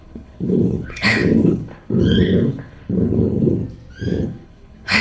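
Dog growling in short repeated bouts while chewing a plastic toy, some growls topped by higher falling notes, with a short sharp sound near the end.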